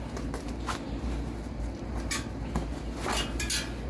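A rubber bicycle inner tube being pulled out from inside a mountain-bike tyre and off the rim, giving a few short rubbing and scuffing sounds, the loudest two near the end.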